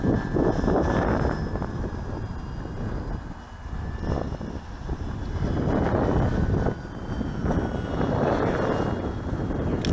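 Distant electric RC model plane, an E-flite P-51 Mustang, flying: its motor and propeller give a thin whine that wavers a little in pitch, over wind rumble on the microphone.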